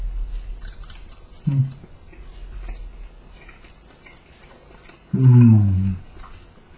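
A man chewing a bite of chicken wing cartilage close to the microphone, with small wet mouth clicks. A short hum comes about a second in, and a louder, longer hum about five seconds in.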